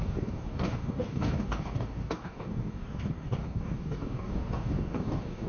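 Passenger coach wheels rumbling over the track, with irregular clattering knocks as they cross rail joints and points, heard close up from the coach's open doorway.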